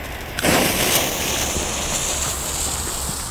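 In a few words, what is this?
firecracker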